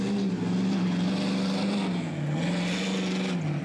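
Ford Super Duty pickup's turbo-diesel V8 running hard at high revs under load, pulling a weight-transfer sled. The engine note holds steady but sags briefly twice, about halfway through and just before the end, and recovers each time.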